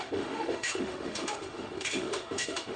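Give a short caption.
Sticks and blades clashing in a mock fight.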